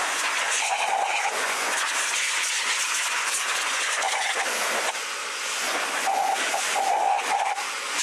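Shelandy car and motorcycle blower dryer running on high power with no heat: a loud, steady rush of air from its hose nozzle as it blows crumbs out of a fabric child car seat. A short hum in the airflow comes and goes a few times as the nozzle moves.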